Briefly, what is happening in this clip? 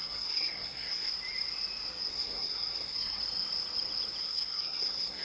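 A chorus of crickets making a steady, unbroken high trill.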